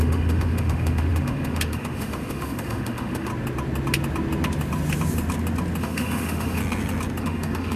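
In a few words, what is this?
vehicle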